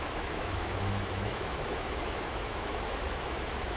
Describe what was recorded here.
Bernardinai garden, standing at river...